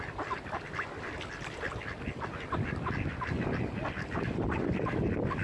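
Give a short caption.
Mallard ducks quacking in quick, repeated short calls.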